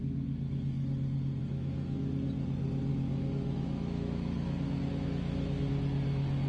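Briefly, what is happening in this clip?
Exmark stand-on mower's engine running steadily with the blades engaged, cutting grass.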